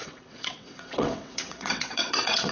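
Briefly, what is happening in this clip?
Close-up eating noises from pork-bone stew (gamjatang).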